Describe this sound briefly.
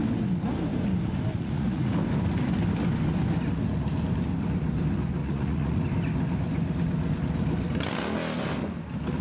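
Many motorcycle engines running together in a large group, with a steady low rumble and occasional rising and falling revs from individual bikes.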